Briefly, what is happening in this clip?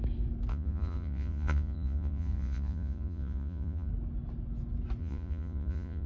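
Chevrolet Cruze 2.0 turbodiesel engine idling steadily, with occasional sharp clicks and knocks.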